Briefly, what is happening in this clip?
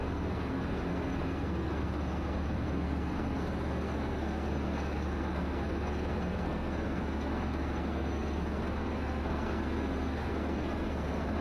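Tanker ship's engine-room machinery running: a loud, steady low drone with a dense noise and a few held tones above it.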